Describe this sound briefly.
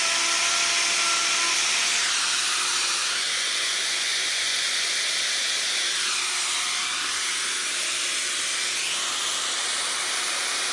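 Dongcheng electric plunge router switched on and running, a steady high motor whine over the hiss of the bit cutting a groove along a wooden board.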